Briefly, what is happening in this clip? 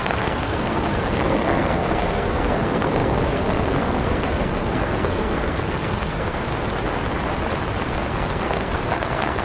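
Steady rain falling on an umbrella canopy: an even, unbroken hiss of many drops, with no change in strength.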